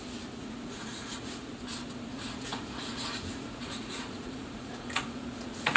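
A marker being drawn across paper to write a word: faint, short scratching strokes. About five and a half seconds in come a couple of sharper, louder sounds as the sheet is handled.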